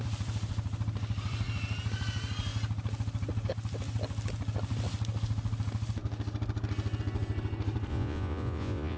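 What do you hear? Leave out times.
A vehicle engine running steadily at idle, a constant low hum with an even pulse.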